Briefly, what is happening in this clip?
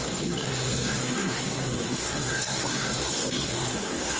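Mustang 310 mini skid steer's engine running as it drives and pushes snow.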